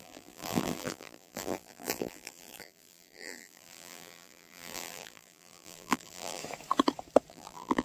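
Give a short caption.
Footsteps crunching through snow.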